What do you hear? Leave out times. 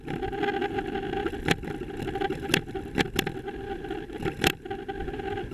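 Riding noise picked up by a bicycle-mounted camera while cycling on a city street: a steady rumble of rolling and wind with a constant hum.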